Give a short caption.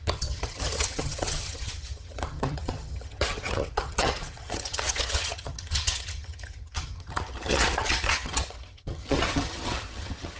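Foil wrappers of Panini Prizm football card packs crinkling and tearing as they are handled and ripped open, in several bursts separated by short pauses.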